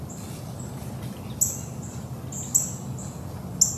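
Short, high bird chirps repeating roughly once a second, three of them louder than the rest, over a steady low rumble.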